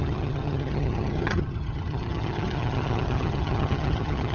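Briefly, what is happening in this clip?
1930 Ford Model AA's four-cylinder flathead engine idling steadily, running smoothly with the choke fully off.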